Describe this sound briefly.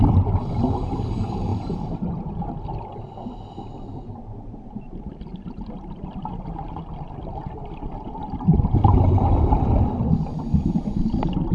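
Scuba diver breathing through a regulator underwater.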